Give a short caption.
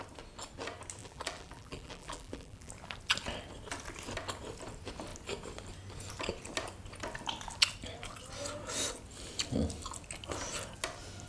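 Close-miked chewing and mouth sounds of a person eating rice and fish-head curry by hand: a steady run of wet smacks and clicks, with a few short murmured hums in between.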